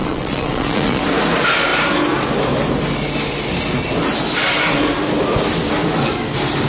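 Vertical form-fill-seal packaging machine running: a steady mechanical clatter, with a short burst of hiss every two to three seconds.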